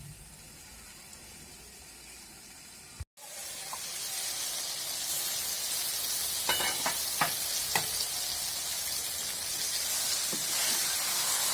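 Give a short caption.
Chicken and whole tomatoes frying in oil in an aluminium pot.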